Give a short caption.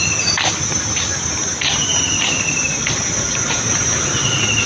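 Steady high-pitched drone of insects such as cicadas or crickets.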